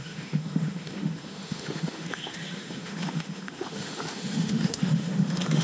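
A hooked trout splashing at the surface of a shallow creek as it is played in, over light rain falling on the water. Scattered small splashes and ticks, busier and a little louder toward the end.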